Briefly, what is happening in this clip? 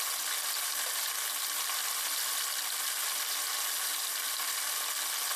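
Steady hiss of running water from a small terrarium waterfall, with no breaks or distinct events.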